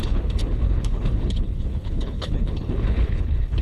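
Wind buffeting the microphone: a steady low rumble, with faint scattered small ticks.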